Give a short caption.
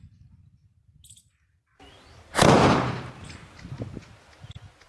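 Sutli bomb firecracker explosions.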